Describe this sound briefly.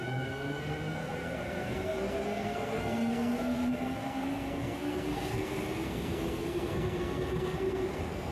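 Electric commuter train on the Tokyu Toyoko Line accelerating, its traction motors whining in several tones that climb slowly in pitch over the rumble of wheels on rail, growing louder.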